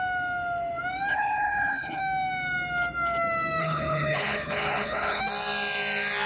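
Fire engine's siren wailing as it approaches, each cycle rising quickly and then sliding slowly down. From about halfway the truck's air horn blasts over it, the loudest part.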